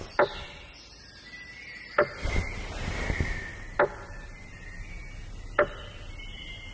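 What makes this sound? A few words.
knocking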